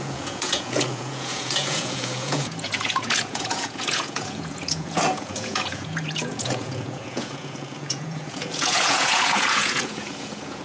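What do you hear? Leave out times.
Water splashing and sloshing as red chili peppers are washed by hand in a stainless steel bowl of water, with light clinks against the bowl.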